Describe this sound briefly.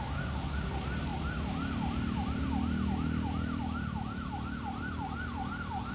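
Ambulance siren in a fast yelp.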